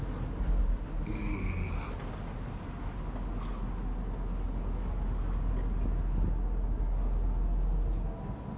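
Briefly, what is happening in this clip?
Steady low rumble of outdoor city background noise, traffic-like.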